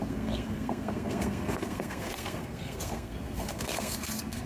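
Light clicks and knocks of kitchen tools being handled on a wooden board, scattered and strongest near the middle, over a steady low hum.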